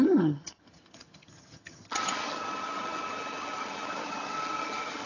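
A short hummed voice sound, its pitch rising and falling, then a few faint clicks. From about two seconds in, a steady machine-like hum with a faint high whine runs until it cuts off suddenly near the end.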